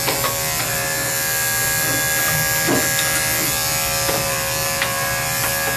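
Electric dog grooming clippers running with a steady hum as the coat is clipped, with a few brief ticks along the way.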